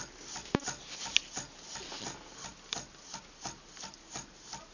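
Homemade hybrid thermoacoustic hot-air engine running over a flame, beating out regular rasping strokes about three times a second, like a metronome. Two sharper clicks stand out about a half and one seconds in.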